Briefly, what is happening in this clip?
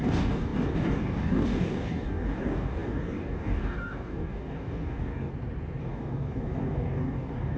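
Tobu 30000 series electric train pulling away.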